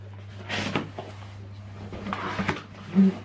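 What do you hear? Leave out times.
Cardboard box and polystyrene foam packing being handled: irregular knocks, scrapes and rustles as the box flaps are opened and the foam inserts are lifted out, over a steady low hum.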